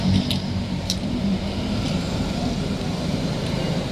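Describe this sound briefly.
Street traffic rumble: a steady low hum of passing vehicles.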